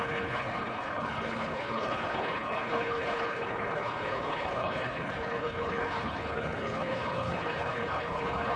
St Paul's Cathedral - London, UK - St Paul's Bells